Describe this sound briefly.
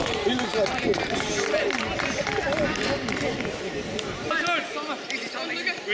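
Several voices shouting and calling out across a football pitch during play, none clear enough to make out.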